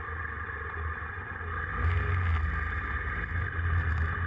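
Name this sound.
wind noise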